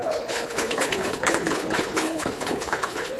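Audience applause, many hands clapping at once right after the orchestra's last note has died away, with voices calling out and cheering over the claps.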